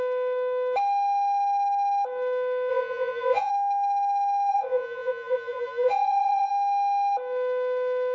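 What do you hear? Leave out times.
Railway level-crossing alarm at Surabaya Gubeng, the new Daop 8 Surabaya-style tone, warning that a train is approaching.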